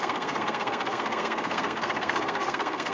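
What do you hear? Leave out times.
Massey Ferguson 165 tractor engine running steadily at a constant low speed, with a rapid, even ticking pulse.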